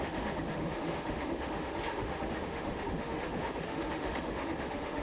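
Small wooden fishing boat's motor running with a steady, rhythmic rumble, over the rush of wind and choppy water.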